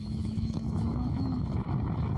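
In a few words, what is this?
wind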